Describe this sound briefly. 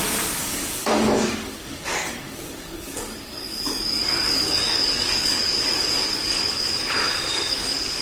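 Otis scenic traction lift riding up.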